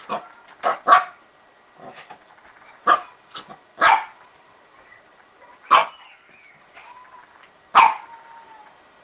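Small dog barking: a string of sharp single barks, the loudest coming about every two seconds, with a few quieter, quicker ones early on.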